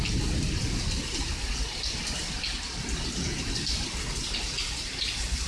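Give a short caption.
Heavy rain pouring down steadily.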